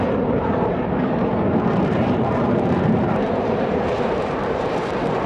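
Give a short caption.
F-16 fighter jet's engine, loud and steady, as the jet manoeuvres through an aerobatic display.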